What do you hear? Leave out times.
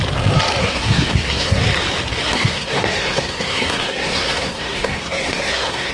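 Steady hiss of a bicycle ride: tyres rolling on the road surface and wind on the microphone, with scattered clicks and knocks.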